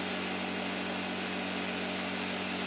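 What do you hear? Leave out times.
Tenya Cut60C plasma cutter cutting through 12 mm metal plate: the arc and air jet make a steady hiss over a constant low hum.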